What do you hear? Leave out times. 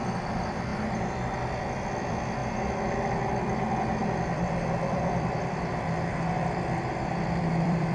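Lennox Merit Series 3-ton heat pump outdoor unit in its defrost cycle: the compressor runs with a steady hum while the condenser fan stands stopped.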